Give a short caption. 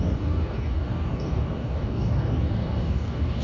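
Airbus A220-300 airliner passing high overhead: a steady, distant low jet rumble.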